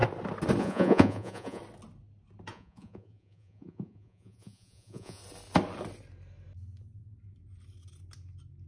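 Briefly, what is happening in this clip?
Latex balloons handled and rubbed close to the microphone, with rubber scraping and crackling in two long stretches.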